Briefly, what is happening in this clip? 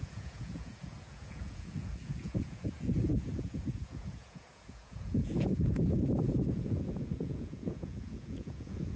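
Gusting wind hissing and rustling through a tall stand of bamboo, rising and falling in waves with three strong gusts. Each gust also buffets the microphone with a low rumble.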